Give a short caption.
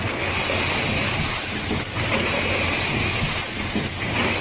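Yawei YW-L6S six-cavity full-electric PET blow moulding machine running in production, a steady mechanical noise with clicks and knocks from the moving mechanism.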